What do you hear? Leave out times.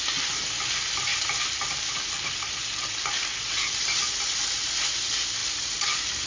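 Food sizzling steadily in a frying pan over a gas burner while being stirred with a utensil.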